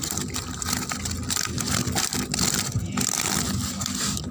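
Irregular rustling and crinkling handling noise, a run of scattered small scrapes, clicks and crunches.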